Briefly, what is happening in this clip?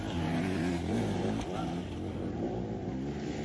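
Enduro dirt bike engines revving up and down in repeated throttle bursts as riders climb a rocky, muddy forest section.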